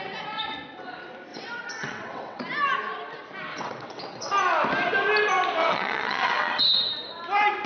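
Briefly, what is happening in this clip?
Basketball dribbled on a hardwood gym floor, the bounces echoing in a large hall, under loud, overlapping voices of players and spectators calling out during play.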